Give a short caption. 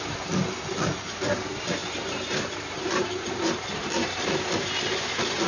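Cotton shirt cloth rustling and brushing as hands smooth and fold it on a cutting table: irregular soft scrapes and taps.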